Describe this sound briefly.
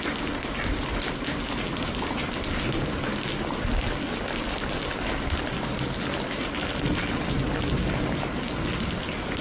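Steady rain falling.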